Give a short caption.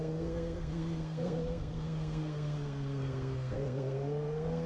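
Kawasaki ZX-6R sportbike's inline-four engine running under way, its pitch falling and rising smoothly several times as the throttle is eased off and opened again.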